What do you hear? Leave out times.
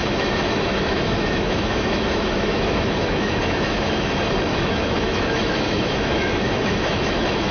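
Loaded-or-empty coal gondola cars of a BNSF coal train rolling past at close range: a steady rumble of steel wheels on rail with rapid clicking, and a faint high ringing underneath.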